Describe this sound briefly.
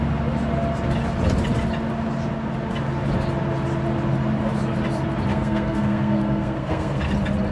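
City bus running under way, heard from inside the passenger cabin: a steady engine drone over road noise.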